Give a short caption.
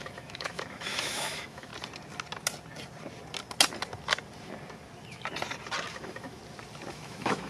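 Crinkling and rustling of a military ration (MRE) food pouch and its packaging being handled and opened, with scattered sharp clicks and short rustles.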